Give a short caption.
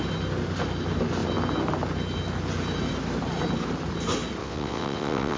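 Heavy diesel truck engine running steadily.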